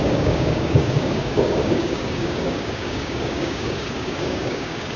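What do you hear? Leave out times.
Steady rain.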